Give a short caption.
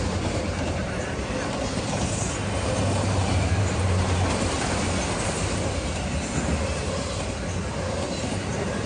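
Freight train rolling past.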